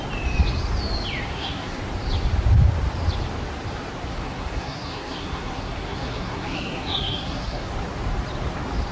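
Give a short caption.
Male blue rock thrush singing.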